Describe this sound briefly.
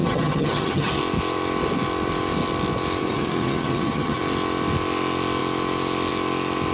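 Electric sheep-shearing handpiece and its overhead motor running steadily as a ram's fleece is shorn.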